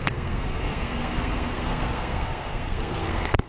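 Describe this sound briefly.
Motorcycle riding at road speed: heavy wind rush over the microphone with the Triumph Tiger 900's inline-three engine and the surrounding motorcycles running.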